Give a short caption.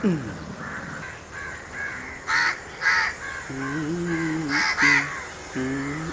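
Crows cawing, a handful of short harsh calls scattered through the stretch, over soft chirps of smaller birds.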